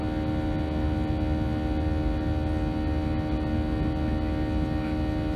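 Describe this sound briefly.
Cabin noise of a Boeing 737-700 climbing after takeoff, heard from a window seat near its CFM56-7B turbofan: a steady drone with several steady tones over a low rumble, unchanging in loudness.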